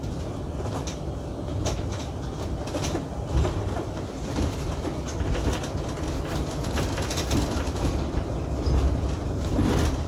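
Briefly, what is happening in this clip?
Inside a moving bus: a steady low rumble of engine and road.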